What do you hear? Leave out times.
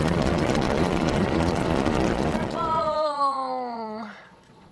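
Automatic car wash heard from inside the car's cabin: water spray and spinning cloth brushes running loudly over the car.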